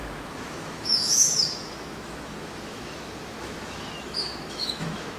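High-pitched calls of young gulls: one louder, drawn-out call about half a second in, then a few short, fainter calls near the end.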